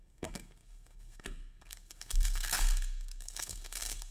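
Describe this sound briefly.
Shiny trading-card pack wrapper being torn open and crinkled in the hands.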